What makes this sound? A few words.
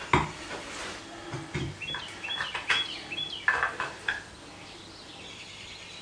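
cordless drill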